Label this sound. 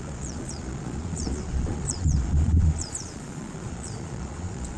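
bird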